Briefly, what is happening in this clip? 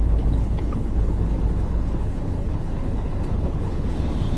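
Steady low rumble of motor-vehicle noise, without distinct events.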